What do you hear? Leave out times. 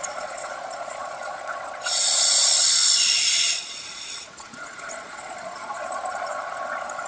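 A scuba diver breathing underwater through an open-circuit regulator.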